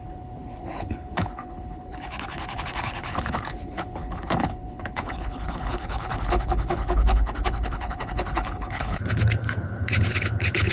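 Fibre pen scratched and rubbed along the side of a plastic N gauge model coach: a faint scratchy rasping with a few light clicks of handling. A low hum comes in near the end.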